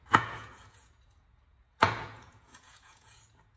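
Cleaver chopping through a raw frog onto a wooden cutting board: two sharp chops about a second and a half apart, each with a brief ring.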